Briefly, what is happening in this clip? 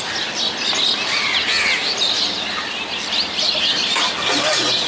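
Many small birds chirping continuously in a dense chorus.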